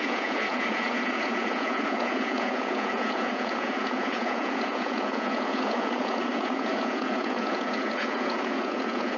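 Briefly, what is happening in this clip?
HO scale model train running along the track, a steady mechanical whir of the small motor, gears and wheels.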